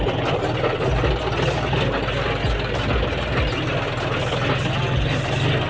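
John Deere 5105 D tractor's three-cylinder diesel engine running steadily, heard from the operator's seat, with a few short low thumps.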